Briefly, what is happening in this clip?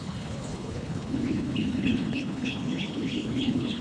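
Small birds singing over steady outdoor background noise.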